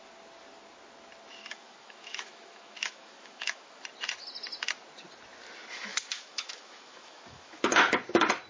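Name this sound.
hand saw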